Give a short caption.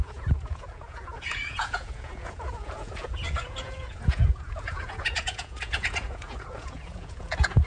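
A flock of native desi chickens clucking and calling over one another as they feed, with a few low thumps that are the loudest sounds.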